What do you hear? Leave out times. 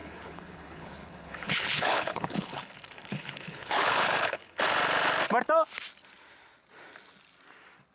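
Airsoft electric gun firing full-auto bursts.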